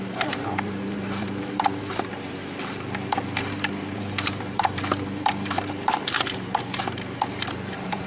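Hand floor pump being worked in steady strokes, a sharp click with each stroke, about one every half second to second, pressurising a pneumatic cannon's air tank toward 100 psi.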